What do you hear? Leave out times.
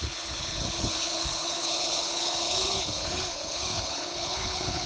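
DJI Mavic Mini quadcopter's motors and propellers buzzing in flight, a steady high whine that starts suddenly.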